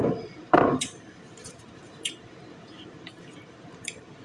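Two short, loud squishy handling noises from plastic spoon, glass bowl and plate with saucy chicken, then a few faint light clicks.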